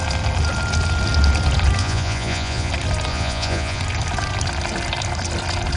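Thin stream of windshield washer fluid draining from the washer reservoir and splashing steadily into a bucket of fluid.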